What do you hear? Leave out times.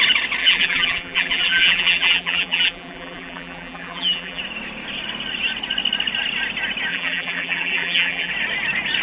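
Woodland kingfisher calling.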